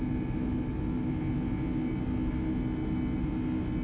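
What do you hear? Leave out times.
Boeing 757-200's Pratt & Whitney turbofan, heard from the cabin, spooling up to takeoff thrust.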